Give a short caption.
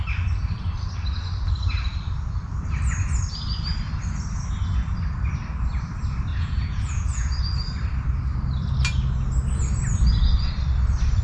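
Woodland birds singing: many short, high chirps and repeated trills from more than one bird, over a steady low rumble.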